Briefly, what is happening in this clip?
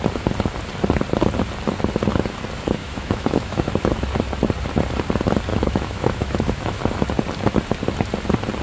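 Heavy rain falling steadily on leaves, grass and stone, a dense spatter of many individual drop hits.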